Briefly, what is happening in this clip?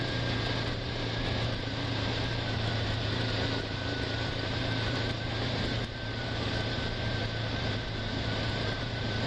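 A small off-road vehicle's engine running steadily as it drives along a dirt road, with a whine that drifts slightly up and down in pitch over a constant low hum and a rushing noise of wind and tyres on the road.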